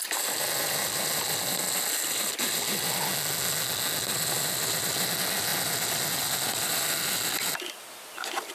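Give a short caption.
Rubbing, scratching and clicking from the camera being handled and brushing against things.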